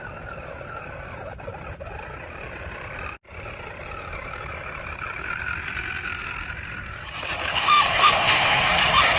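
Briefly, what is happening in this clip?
Small electric motor of a toy truck whining steadily as it drives, heard in short clips broken by abrupt cuts.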